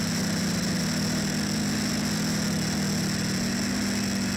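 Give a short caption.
TBS Discovery quadcopter's brushless motors and propellers buzzing loudly, heard from on board.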